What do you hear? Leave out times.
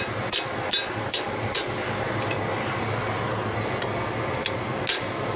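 Hand hammer striking a leaf-spring steel blank on an anvil to forge a draw knife.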